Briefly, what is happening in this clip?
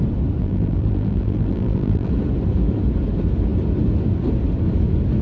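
Steady road noise inside a car cruising on a highway: an even low rumble of tyres and engine.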